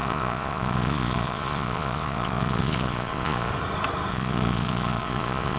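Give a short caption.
Domestic cat purring steadily, the low purr swelling and easing with each breath. A few short sharp clicks sound over it.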